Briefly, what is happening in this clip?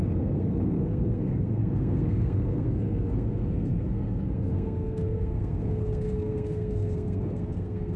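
Cabin noise of an Airbus A320 on its landing roll with the spoilers up: a loud, steady rumble of engines, airflow and wheels on the runway.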